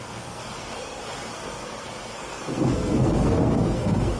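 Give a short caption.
Steady rain falling.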